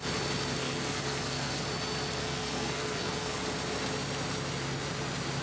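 Fishing boat's engine running steadily, a low hum under even noise of wind and sea, broken by a very short dropout a moment in.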